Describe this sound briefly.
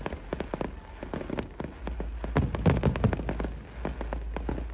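Aerial firework shells bursting in rapid volleys.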